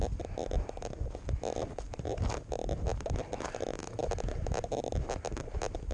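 Footsteps crunching through snow, with wind buffeting the microphone.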